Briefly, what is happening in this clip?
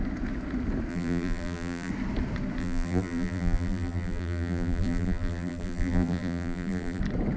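Bicycle ride noise: wind rumbling on the microphone with tyre and bike noise.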